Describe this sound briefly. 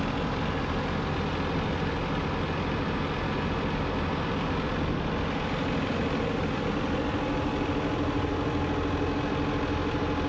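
JCB Fastrac 4220's 6.6-litre six-cylinder diesel engine running steadily.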